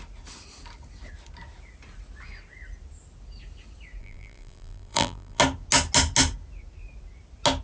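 Ball-peen hammer tapping a pin punch to drive a rifle's tenon pin flush into the wooden stock: a quick run of five sharp, ringing metallic taps about four and a half seconds in, then a second run starting near the end.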